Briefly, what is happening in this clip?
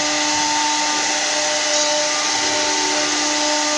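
Four router spindles of a multi-head 4-axis rotary CNC router carving turning wooden blanks: a loud, steady high whine over the hiss of wood being cut.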